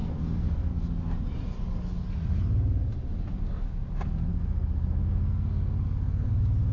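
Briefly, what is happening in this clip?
Toyota Tundra pickup's engine running low and steady at crawling speed, heard inside the cab on a rough dirt trail.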